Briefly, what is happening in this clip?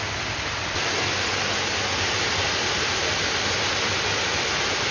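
Artificial waterfall, several streams of water falling over a rock wall into a pond.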